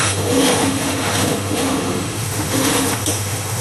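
Thick chickpea-flour chutney simmering in an aluminium pot while a steel ladle stirs it, with a single sharp knock about three seconds in.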